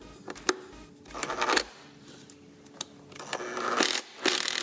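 Cordless impact driver with an 8 mm socket on an extension, running three times in short bursts as it loosens throttle body bolts. A couple of single sharp clicks come in between.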